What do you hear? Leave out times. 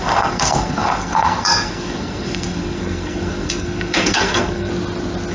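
A few light clinks and taps of metal kitchenware around a stainless steel bowl of freshly fried cashews.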